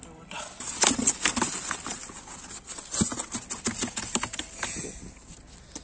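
Irregular knocks, slaps and rustles as a freshly caught fish is handled and put into a foam cooler box, with a cluster of loud taps about a second in and one sharp knock near the middle.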